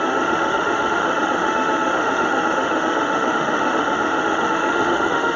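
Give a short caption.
Simulated diesel truck engine sound from an RC model truck's sound module.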